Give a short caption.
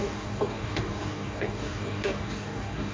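Pork belly and green chillies frying in a pan, stirred with a wooden spatula that scrapes and knocks against the pan in frequent short clicks over the steady sizzle.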